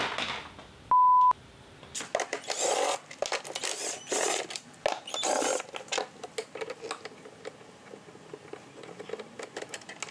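Plastic and metal being handled as a scooter's under-seat storage bin is unbolted: several short scraping, rustling bursts, then a run of small clicks from the tools. A short, loud steady beep sounds about a second in.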